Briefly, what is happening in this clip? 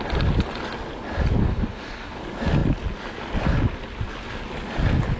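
Wind buffeting the microphone of a camera riding on a moving bicycle, in gusty low thumps over a steady rush of tyre noise, with light fast clicking and rattling from the bike.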